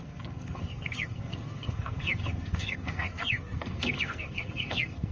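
A flock of young broiler chickens, nearly four weeks old, calling in short, high, falling peeps, several a second and overlapping.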